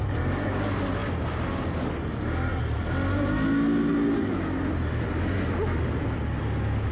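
Can-Am Outlander ATV engine running under way, its note rising and falling with the throttle, with a swell about three to four seconds in.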